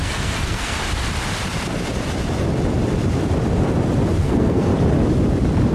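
Wind buffeting the camera microphone over small surf washing onto a sandy beach. The wind rumble grows louder about halfway through.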